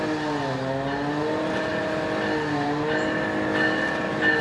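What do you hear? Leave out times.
VIA Rail Siemens Venture passenger train approaching, its engine drone growing louder and wavering up and down in pitch.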